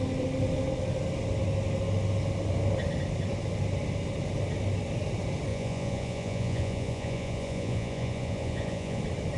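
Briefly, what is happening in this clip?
Queensland Rail EMU electric multiple unit running along the line, heard from inside the passenger car: the steady rumble and rush of wheels on the track.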